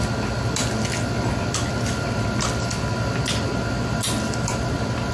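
Close-miked chewing with the mouth closed: faint, sharp wet clicks and lip smacks at an uneven pace, roughly one a second, over a low steady hum.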